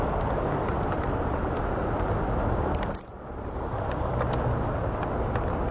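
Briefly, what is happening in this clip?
A sudden heavy rain downpour, a steady hiss of rain with single drops striking close to the microphone as sharp clicks.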